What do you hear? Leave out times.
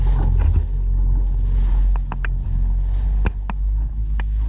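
Motorboat running across open water.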